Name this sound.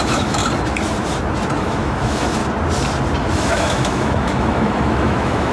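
phone handling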